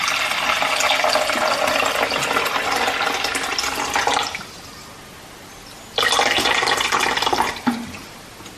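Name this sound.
water pouring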